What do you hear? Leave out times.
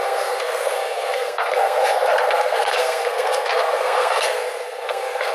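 JCB 3DX backhoe loader's diesel engine running steadily under load as the backhoe arm digs and swings, with frequent short, sharp knocks from the working machine.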